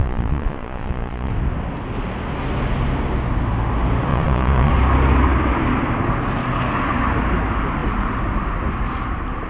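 Street traffic on wet asphalt: a steady hiss of tyres and engine noise that swells as a vehicle goes by about halfway through, then settles back.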